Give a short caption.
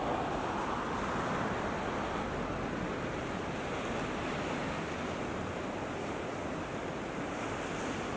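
Surf washing up a beach, a steady rush of waves, with wind rumbling on the microphone.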